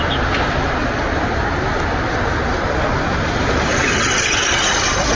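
Steady street traffic noise, with a louder hiss of a vehicle passing about three and a half seconds in.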